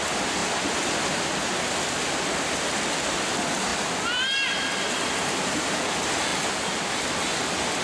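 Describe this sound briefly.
Steady wash of splashing from swimmers racing freestyle, mixed with spectators' voices.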